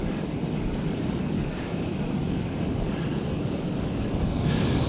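Wind buffeting the microphone over the wash of surf on a beach, a steady rumbling rush, with a few faint short tones now and then.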